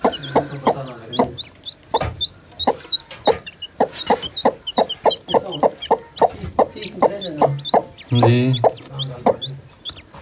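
Broody hen clucking steadily to her newly hatched chicks, about three short clucks a second, while the chicks peep in short, high, falling notes. The clucking dies away near the end.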